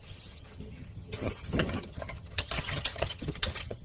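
Ice cubes crunching and clinking as hands scoop and pack them over a hog carcass in a plastic cooler: quiet at first, then a quick, irregular run of sharp clattering from about one and a half seconds in.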